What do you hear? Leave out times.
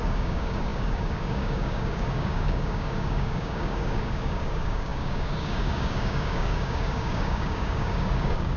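Steady low rumble inside a Volvo lorry's cab cruising on a motorway, from its diesel engine and its tyres on the wet road.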